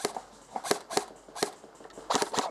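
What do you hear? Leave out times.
Airsoft guns firing.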